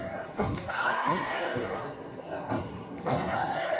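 Two sharp smacks of strikes landing between wrestlers in the ring, one just under a second in and one near the end, with shouting voices between them.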